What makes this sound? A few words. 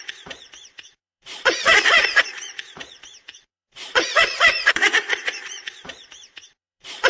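laughter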